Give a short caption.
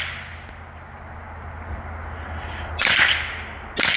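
Rifle shots.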